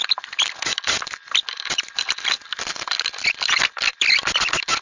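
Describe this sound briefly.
Cordless drill driving screws through L-shaped brackets to fix a kitchen end panel to the worktop, heard as a dense run of rapid clicks and rattles.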